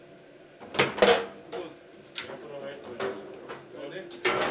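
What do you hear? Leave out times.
Table football in play: the hard ball struck by the rod-mounted players and knocking off the table, in scattered sharp knocks and quick clusters of knocks.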